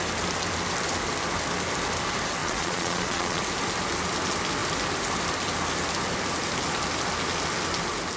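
Steady rain falling, fading out near the end.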